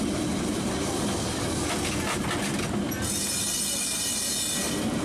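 Lisbon electric tram running along its street rails, heard from inside the cab: a steady low rumble with a few clacks. A high-pitched wheel squeal starts about three seconds in and lasts under two seconds.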